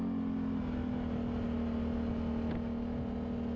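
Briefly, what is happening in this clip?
Side-by-side UTV engine running in a steady drone while driving, heard from on board the vehicle.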